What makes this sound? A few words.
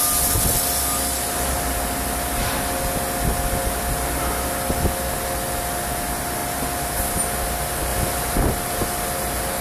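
thermoformer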